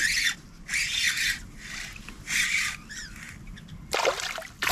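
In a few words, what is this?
water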